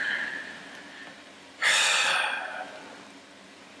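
A man's loud breath out close to the microphone: a sudden exhale or snort about two seconds in that fades over about a second.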